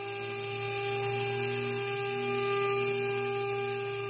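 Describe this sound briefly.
CNC router spindle running at about 12,000 RPM while a 3 mm carbide end mill cuts half-inch polycarbonate.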